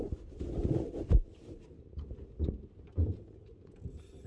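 Several dull thumps and knocks on an aluminum fishing boat's hull and deck, over a low wind rumble.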